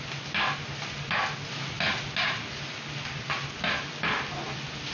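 A spoon scraping and knocking against a frying pan as vegetables are stirred, about seven sharp strokes at an uneven pace.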